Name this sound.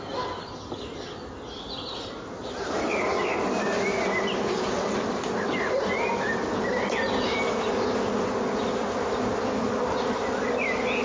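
bees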